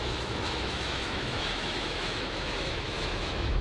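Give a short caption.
Airbus A400M's four turboprop engines flying low past, a steady drone over a deep rumble.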